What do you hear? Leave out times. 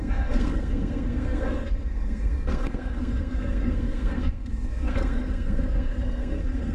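Wind on the camera microphone and knobby tyres rolling over a dirt fire road as a Trek Roscoe 8 hardtail mountain bike descends at speed, with a steady whirring tone throughout.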